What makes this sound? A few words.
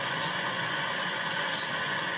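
gas torch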